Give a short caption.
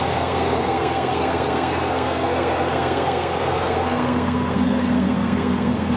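John Deere tractor's diesel engine working hard under heavy load as it pulls a tillage implement through stubble.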